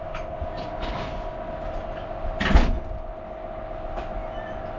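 A door being opened or shut, with one loud sudden knock about two and a half seconds in and a few light clicks around it, over a steady hum.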